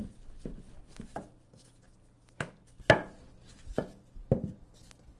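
Dough being rolled out with a rolling pin, which knocks against the work surface in a run of uneven knocks and thumps, about two a second.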